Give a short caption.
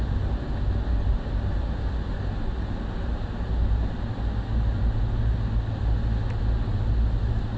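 Car cabin at highway speed: a steady low rumble of engine and tyre road noise.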